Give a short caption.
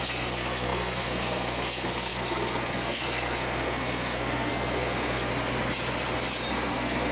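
Tractor engine running steadily while it drives a hydraulic hedge-trimming arm cutting through orchard tree branches, making a continuous mechanical drone with a constant rushing cutting noise over it.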